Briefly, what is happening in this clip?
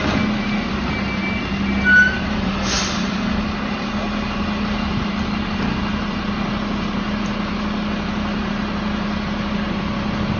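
Dennis refuse collection truck's diesel engine running.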